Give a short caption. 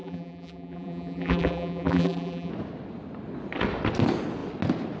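Aerial fireworks shells bursting.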